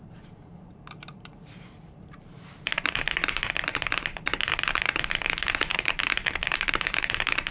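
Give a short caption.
Fast typing on a Zoom65 mechanical keyboard with factory-lubed JWK linear switches, a PC plate, doubleshot PBT keycaps and full case foam, in its stock build: rapid, dense key clicks.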